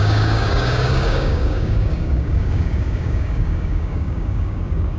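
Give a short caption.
Car driving along a road: a steady low rumble of engine and tyres.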